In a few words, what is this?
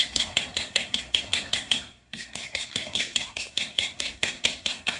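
fork in bowl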